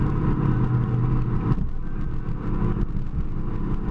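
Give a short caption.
Ford TW-25 tractor's six-cylinder turbo diesel engine running steadily under load while pulling a plough.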